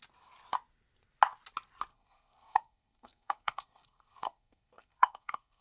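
Metal spoon scraping and clicking against a clear plastic tub as food is dug out, in about fifteen irregular sharp strokes.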